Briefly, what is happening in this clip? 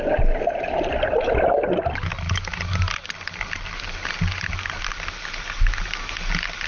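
Swimming-pool water heard through an action camera that is briefly held underwater: a muffled bubbling and gurgling with the high end cut off.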